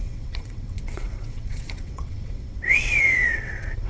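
A single short whistled note near the end, rising briefly and then gliding slowly down over about a second, with faint handling clicks before it.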